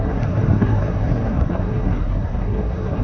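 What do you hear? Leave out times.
Steady motorcycle engine and road noise while riding in traffic, with wind buffeting the microphone.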